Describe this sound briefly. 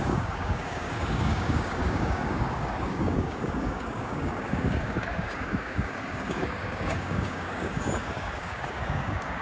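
Road traffic noise with wind on the microphone.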